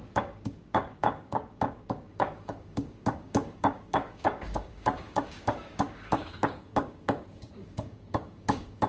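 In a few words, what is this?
knife chopping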